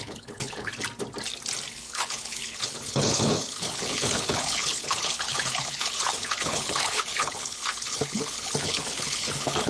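Water from a colander of blanched perilla shoots draining into a glass bowl with some light knocking. A little under three seconds in, a kitchen tap starts running steadily into the bowl as a hand swishes the greens to rinse them in a stainless steel sink.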